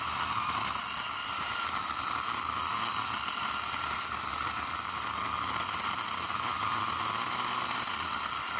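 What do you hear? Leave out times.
Craftsman V20 10-inch cordless chainsaw running steadily under load, its chain biting slowly into a hard, dense hardwood stump, "like cutting through concrete".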